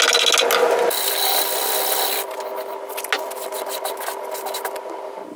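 Small brass hand plane taking quick, short strokes over a cherry workpiece, a rapid rasping that stops about half a second in. Fainter rubbing follows, then a single light click.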